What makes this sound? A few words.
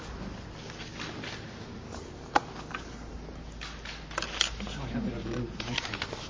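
handling noise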